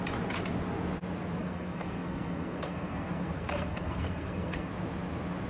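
Handling noises at a workbench: scattered light clicks and soft rustles as loose wire and a plastic bag of small wiring parts are picked up and fingered, over a steady low hum.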